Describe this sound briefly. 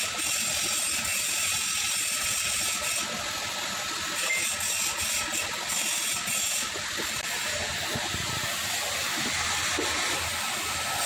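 Machine-shop lathe running, turning a screw shaft, with irregular clicking and ticking over a steady hiss.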